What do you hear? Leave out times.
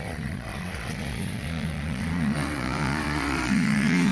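Motocross dirt bike engines revving up and down as the bikes race around a dirt track.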